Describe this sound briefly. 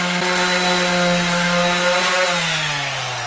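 Electric random orbital sander running steadily against a wooden block held in a bench vise.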